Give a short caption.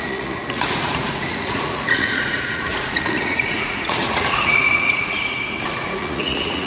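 Badminton rallies: sharp, repeated racket strikes on the shuttlecock, mixed with short high squeaks of court shoes on the floor and footfalls.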